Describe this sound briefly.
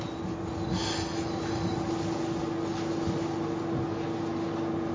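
Izukyu Resort 21 electric train heard from inside the front of the car, running slowly with a steady rumble and hum.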